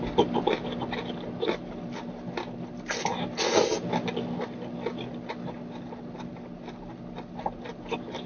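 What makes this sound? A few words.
noodle slurping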